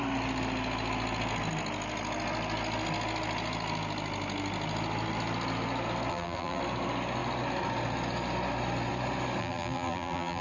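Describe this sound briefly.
TAFE 5900 tractor's diesel engine running steadily under load, driving a rear rotary tiller through soft, waterlogged paddy mud.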